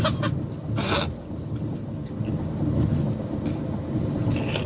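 Road and engine noise inside a car cabin at motorway speed: a steady low rumble from the tyres on a worn, patched road surface. Short sharper noises come about a second in and near the end.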